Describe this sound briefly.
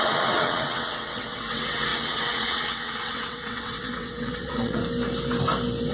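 Blended green salsa poured into hot oil in an aluminium pan.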